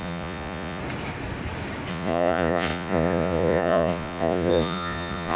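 Dog whimpering and whining: several short, pitched cries in bouts starting about halfway through, after a quieter first half.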